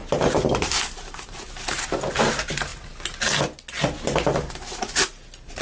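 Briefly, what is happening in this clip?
Cardboard knee-pad shapes being traced and cut out with scissors.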